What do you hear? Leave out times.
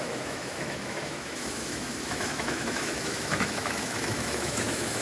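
1938 JEP O-scale electric tinplate model railcar (Autorail Nord) running on metal track. Its electric motor whirrs steadily and its wheels rattle along the rails.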